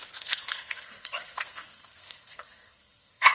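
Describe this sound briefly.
Husky puppy yipping excitedly at a barn hunt rat tube, a quick run of about five high yips late on and one more just after, with softer rustling in the straw before that.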